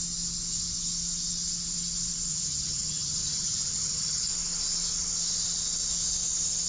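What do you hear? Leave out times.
Steady high-pitched insect chorus, with a steady low hum underneath.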